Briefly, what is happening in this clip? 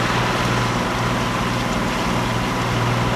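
Sailboat's inboard diesel engine running steadily under way, a low pulsing hum over the rush of wind and sea.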